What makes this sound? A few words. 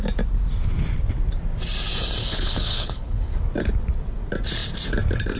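aerosol spray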